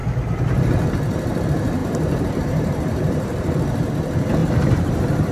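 Engine and road noise inside a moving vehicle's cab on a highway: a steady low rumble.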